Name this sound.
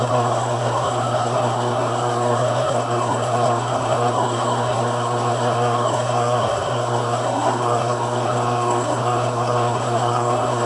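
lathe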